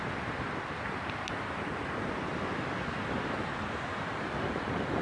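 Steady wind noise on the microphone over surf washing on a sandy sea beach, with one sharp click about one and a half seconds in.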